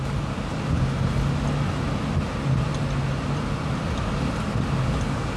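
Steady driving noise: a vehicle's engine humming low and even, with tyre and traffic noise around it.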